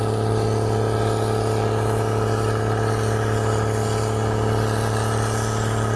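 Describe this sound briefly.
Steady engine drone, holding one pitch with a strong low hum.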